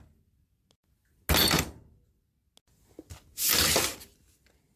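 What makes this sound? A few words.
objects set down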